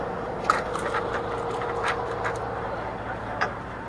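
Steady low drone of a fishing boat's engine, with a faint held tone in the first couple of seconds. About seven sharp clicks and knocks sound over it at uneven intervals.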